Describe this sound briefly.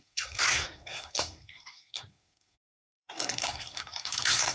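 Close-miked chewing of crunchy peanuts: irregular clusters of crunches with short silent gaps between them.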